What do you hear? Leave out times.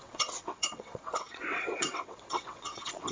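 Close-up eating sounds: noodles slurped, with wet chewing and lip smacks, and chopsticks clicking against a ceramic plate.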